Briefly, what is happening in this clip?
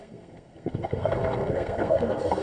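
Scuba diver breathing through a regulator, heard underwater through the camera housing: a hiss on each inhale.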